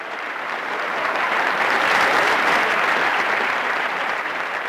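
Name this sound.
applause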